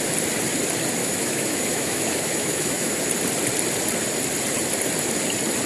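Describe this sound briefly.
Steady rushing of a forest stream.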